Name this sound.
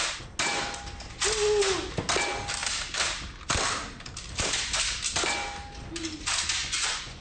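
toy blaster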